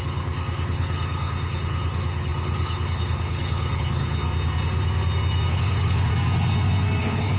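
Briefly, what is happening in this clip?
Class 68 diesel locomotive's Caterpillar V16 engine running with a steady low throb as it draws slowly along the platform.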